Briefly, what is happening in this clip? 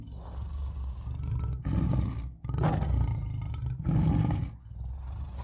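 Tiger roaring.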